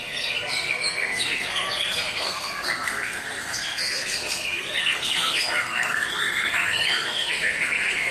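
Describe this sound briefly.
Several caged white-rumped shamas singing at once: a dense, continuous tangle of quick overlapping whistles, sweeps and chirps.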